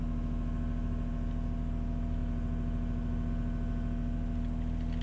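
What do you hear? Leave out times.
An engine idling steadily.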